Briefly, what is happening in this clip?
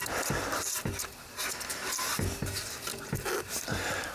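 Handling noise from camo duct tape being cut, pressed and rubbed down over spray foam on a metal climber treestand frame. There is a rustling of tape and hands, with scattered light knocks and scrapes on the frame and table.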